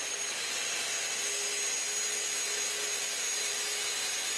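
Festool TS55 plunge track saw running at full speed and cutting through an 18 mm panel along its guide rail, its steady high whine over the noise of the blade in the wood.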